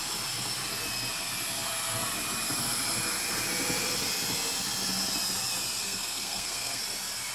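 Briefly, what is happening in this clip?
Z-scale model train with a track-cleaning wagon running on the track: a high, wavering whine from the small electric motor.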